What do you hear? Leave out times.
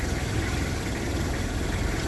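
Engine of a light training truck running steadily at low revs, heard from inside the cab as the truck moves slowly.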